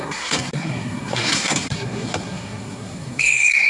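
Ice hockey game sound: a steady wash of arena crowd noise with several sharp knocks of sticks and bodies. Near the end a referee's whistle sounds one steady, shrill note, stopping play.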